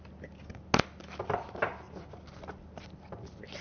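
Tarot cards being handled and turned over: a sharp tap about a second in, then faint rustling and light clicks of the cards.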